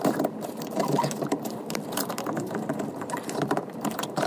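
Screwdriver turning the choke cover screws on a Solex 34 PICT carburettor, tightening them down after the cold-start choke tension has been set: faint small clicks and scrapes of metal on metal, with one sharp tick about two seconds in.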